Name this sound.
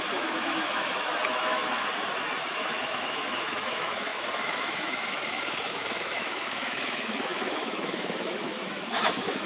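ambient noise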